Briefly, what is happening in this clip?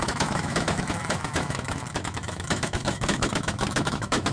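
Tuned car engine revved hard with its exhaust firing a rapid, continuous string of loud pops and bangs.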